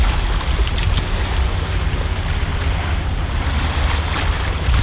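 Outdoor wind rumbling on the microphone over gentle sea along a pebble shore, jumping louder about five seconds in.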